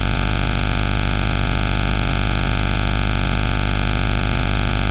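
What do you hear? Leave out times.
Steady low electrical hum with hiss, unchanging throughout, in place of the programme sound: the Betamax transfer of this broadcast has no soundtrack.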